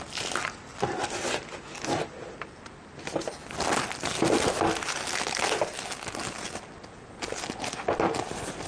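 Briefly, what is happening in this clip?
Clear plastic shrink-wrap being picked at, torn and peeled off a DVD box set by hand: irregular crinkling and crackling in flurries, with sharp snaps as the film tears.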